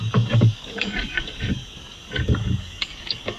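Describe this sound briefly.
Canoe paddling: a paddle dipping and splashing in the river, with irregular knocks and water dripping.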